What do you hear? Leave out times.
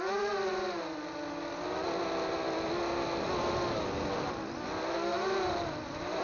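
ZMR 250 racing quadcopter's brushless motors and propellers whining, heard from its onboard camera.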